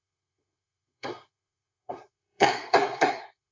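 Knocks and clatter of cookware: two lighter knocks, then three loud ones in quick succession.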